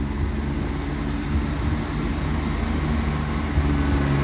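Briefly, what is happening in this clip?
A Northern Class 170 Turbostar diesel multiple unit approaching and passing, its underfloor diesel engines growing louder with a steady low drone.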